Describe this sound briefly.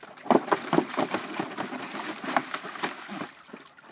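A husky-type dog splashing in a water-filled plastic kiddie pool.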